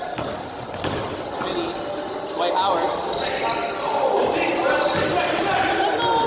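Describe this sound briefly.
Basketball bouncing on a hardwood gym floor during play, with repeated knocks, short high sneaker squeaks and players' voices, echoing in a large hall.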